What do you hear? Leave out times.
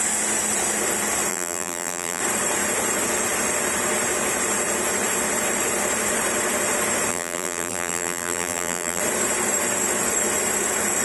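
Sawmill band saw headrig running and cutting lengthwise through a log as the carriage feeds it: a loud, steady mechanical noise with a thin high whine.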